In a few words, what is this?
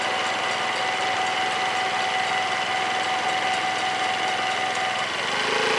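crossing bell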